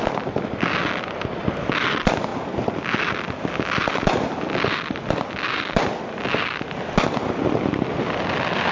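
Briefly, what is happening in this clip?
Primed Pyrotechnics Krakatoa 500 g firework fountain burning.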